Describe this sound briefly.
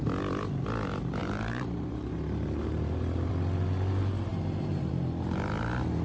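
A dirt bike's engine running as it wheelies.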